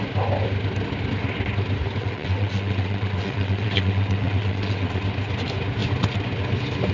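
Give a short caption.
Hands handling a jute-rope craft piece and gold tinsel trim: light scraping and small clicks.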